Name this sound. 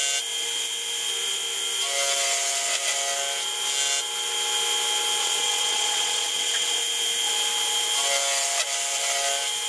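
milling machine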